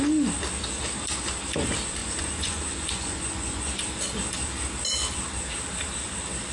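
A short hummed "mm" near the start, then quiet eating-by-hand sounds: scattered small clicks and a light clink on the plate about four and a half seconds in.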